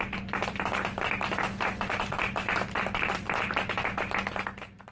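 A small group of people clapping their hands in applause, many overlapping claps, dying away near the end.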